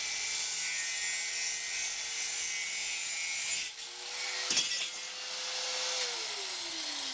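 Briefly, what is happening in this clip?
Harbor Freight angle grinder with a thin cut-off wheel spinning up and cutting through aluminum angle stock: a steady motor whine under a harsh, hissing grind.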